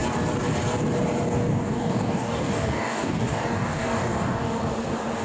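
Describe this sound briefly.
Several racing snowmobiles running flat out around an ice track, their engine notes rising and falling as they accelerate and pass. Wind buffets the microphone.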